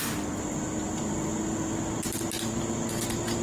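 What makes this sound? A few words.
air pistol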